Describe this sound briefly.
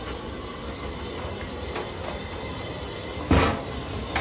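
Steady low roar of a high-pressure gas burner under a large kadai.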